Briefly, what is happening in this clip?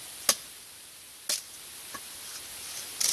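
Hatchet chopping into wood.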